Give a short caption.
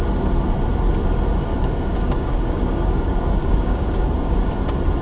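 Steady low rumble of a car driving on a paved road, heard from inside the cabin.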